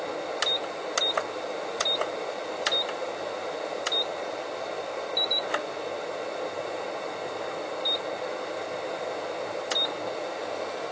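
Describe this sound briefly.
Balance charger's keypad beeps.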